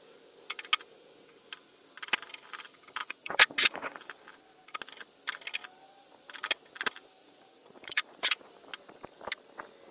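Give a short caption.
A cloth rag rubbing boiled linseed oil into a wooden board: short, irregular scraping and brushing strokes. A brief loud rustle opens it.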